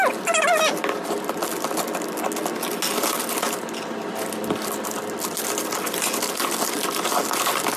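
Plastic mailer bag crinkling and crackling in scattered small bursts as a child's fingers pick and pull at it to tear it open. A brief high-pitched child's vocal sound comes near the start.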